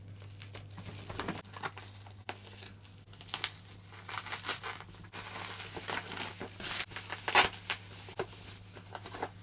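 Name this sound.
plastic wrapping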